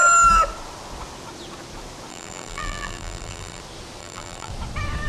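Rooster crowing, its long held final note sliding slightly down and ending about half a second in; two shorter calls follow, around two and a half and five seconds in.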